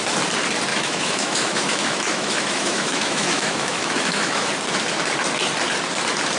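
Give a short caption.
Steady patter of rain, with many small drips of water falling through a leaking, caved-in ceiling.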